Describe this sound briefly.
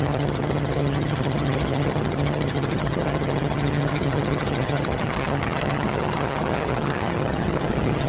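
Helicopter in flight: a steady, loud drone of engine and rotor with a constant low hum.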